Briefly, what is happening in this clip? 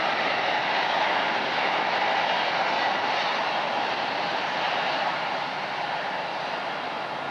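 Airbus A330 jet engines running at low power as the airliner taxis, a steady whining rush of engine noise.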